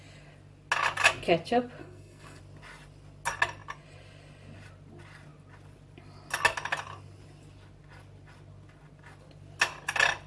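Table knife clinking against a small glass sauce dish and plates as ketchup is scooped and spread on a burger bun: a few short clinks several seconds apart, over a low steady hum.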